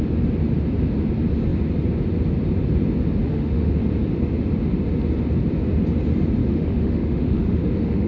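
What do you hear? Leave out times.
Steady cabin noise of an Airbus A320 jet airliner in flight, heard inside the cabin at a window seat: an even, deep rush of engine and airflow noise that does not change.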